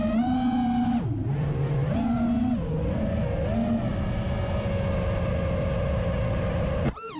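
Quadcopter drone's electric motors whining, the pitch rising and falling with the throttle and holding steady for a few seconds in the middle. Near the end the throttle is cut: the whine falls steeply in pitch and goes quieter.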